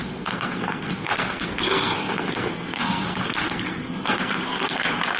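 Plastic snack bag crinkling as a baby handles it: scattered crackles, coming thicker near the end.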